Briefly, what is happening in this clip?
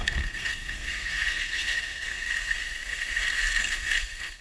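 Skis carving and skidding on groomed packed snow: a scraping hiss that swells and eases with each turn.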